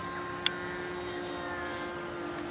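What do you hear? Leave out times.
Electric motors and propellers of a large four-engine model Hercules (C-130) whining steadily, the pitch slowly sliding up and down with throttle.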